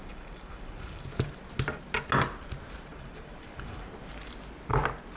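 A few sharp knocks of a knife and a slab of raw spare ribs on a wooden cutting board, the loudest about halfway through and another near the end.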